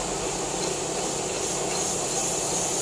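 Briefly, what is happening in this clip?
Machine-shop noise: metalworking machinery, including a lathe cutting under coolant spray, running with a steady hum and hiss.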